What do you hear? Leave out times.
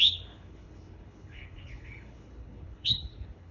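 Male red-whiskered bulbul calling.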